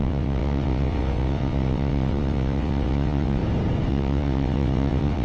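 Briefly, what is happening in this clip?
Harley-Davidson Fat Boy Lo V-twin engine and exhaust running steadily while the motorcycle cruises along at road speed.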